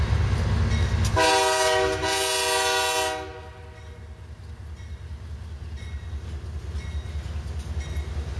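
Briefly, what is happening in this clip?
Canadian Pacific freight train's diesel locomotives sounding their air horn.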